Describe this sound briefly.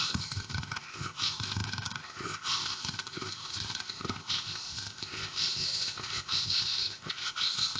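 Captive leopard snarling and growling with bared fangs, a long run of short, harsh snarls: an angry, threat display at the fence.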